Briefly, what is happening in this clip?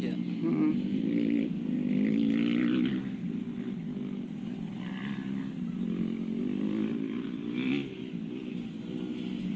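Indistinct voices talking in the background, louder in a few stretches.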